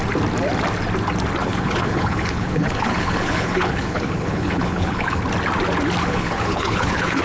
Port de Châtillon73310 Chindrieux, France - Au bord de l'eau
Sur la digue Sud du port de Châtillon, clapotis dans les rochers, conversations de plage en arrière plan, le lac du Bourget s'étend de toute sa longueur.